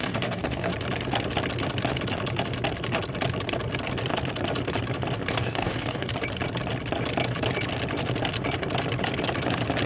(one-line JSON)
{"title": "Tempelhofer Feld, Berlin, Deutschland - wind wheel, Almende Kontor", "date": "2012-12-28 13:30:00", "description": "wind is the protagonist on the Tempelhof field. this part, called Almende Kontor, is dedicated to an experimental urban gardening project. even on winter days people sit here and enjoy the sun and sky, or their self build wooden schrebergarten castles... an adventurous wind wheel emsemble rattles in the wind.\n(SD702, AT BP4025)", "latitude": "52.47", "longitude": "13.42", "altitude": "53", "timezone": "Europe/Berlin"}